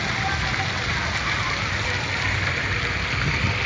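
Steady rushing of a man-made waterfall, with faint voices in the background.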